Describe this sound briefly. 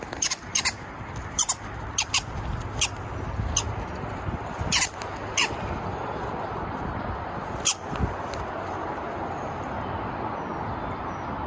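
Red-bellied woodpecker pecking at a seed cake close to the microphone.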